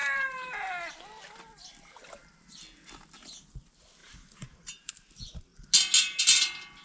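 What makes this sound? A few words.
rooster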